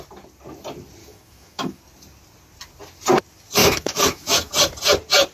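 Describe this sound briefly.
A flat metal file rasping across a wooden knife-handle blank, shaping it with rapid back-and-forth strokes.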